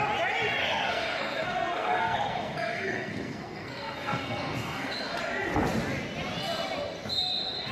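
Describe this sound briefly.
Basketball game in a large gym: a ball bouncing on the hardwood court, sneakers squeaking, and the voices of players and spectators calling out, all echoing in the hall.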